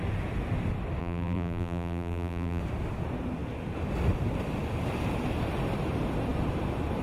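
Sea surf breaking and washing up a sandy beach: a loud, steady rush of waves, swelling about four seconds in.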